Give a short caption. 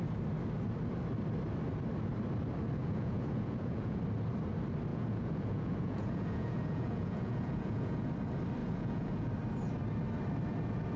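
Boeing 737-800 cabin noise in cruise flight: the steady rush of airflow and the CFM56-7B engines heard from a window seat over the wing.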